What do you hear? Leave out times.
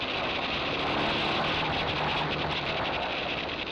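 Suzuki DR650's single-cylinder four-stroke engine running while riding, its pitch rising and falling with the throttle.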